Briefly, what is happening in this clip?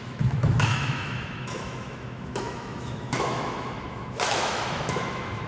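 Badminton rally.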